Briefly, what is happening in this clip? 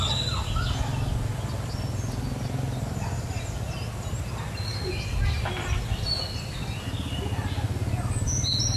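Birds chirping and calling, short high chirps and whistles scattered throughout, over rustling and snapping of eggplant leaves and stems as the plants are handled.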